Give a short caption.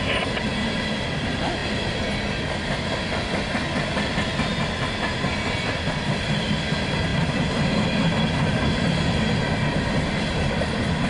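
Empty coal cars of a freight train rolling steadily past: a continuous rumble and clatter of steel wheels on the rails, with a rapid clickety-clack.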